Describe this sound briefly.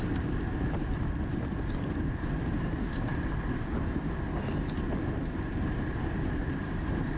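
Wind rushing over the microphone of a camera riding on a racing bicycle during a criterium, a loud, steady rush with a faint steady whine over it.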